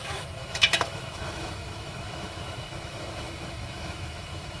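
A metal ladle scraping and knocking against a metal cooking pot while stirring thick jaggery-and-rice aravana payasam: a short scrape at the start, then a couple of sharp clinks about half a second in. These sit over a steady low rumble.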